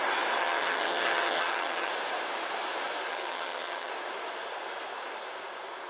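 Passenger train coaches rolling past on the rails, a steady rush of wheel noise that starts to fall away after about a second and a half and keeps fading as the last coach recedes.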